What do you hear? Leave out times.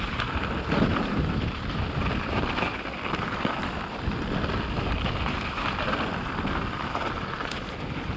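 Mountain bike being ridden over a snowy trail: tyre and trail noise with bumps and rattles from the bike, and wind buffeting the camera microphone.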